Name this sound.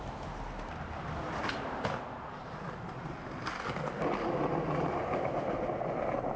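skateboard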